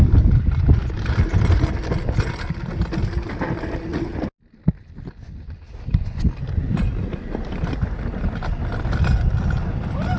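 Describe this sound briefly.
Mountain bike ridden downhill on a rough dirt forest trail, heard from a camera on the rider: a loud, uneven rumble of tyres over dirt, roots and stones, with frequent knocks and rattles from the bike and wind buffeting the microphone.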